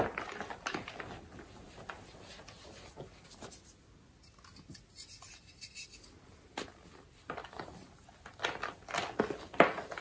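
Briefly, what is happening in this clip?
Pressed blocks of gym chalk crushed and crumbled in a hand: dry crunching and crackling in several bursts.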